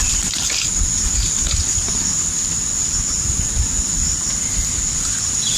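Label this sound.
insects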